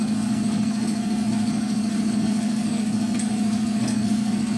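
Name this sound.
air tool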